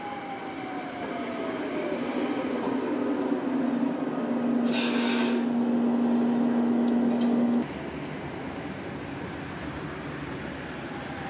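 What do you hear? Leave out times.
Light-rail tram arriving at a platform.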